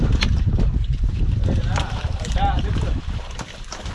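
Steady low rumble of wind on the microphone on a fishing boat's open deck, easing near the end. A few sharp knocks sound through it, and a voice calls out briefly a little past halfway.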